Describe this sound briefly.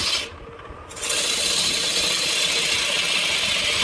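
Hand-held turning tool cutting a spinning red wood blank on a wood lathe: a steady scraping hiss of shavings being peeled off. It breaks off in about six short pauses as the tool is lifted away, with the lathe still running beneath.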